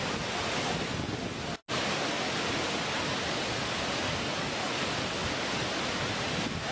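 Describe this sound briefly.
Waterfall cascading over rock ledges: a loud, steady rush of water.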